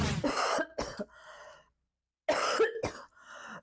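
A woman coughing in two harsh fits about two seconds apart, each trailing off into a fainter breath; she says she is very unwell and her voice won't come out.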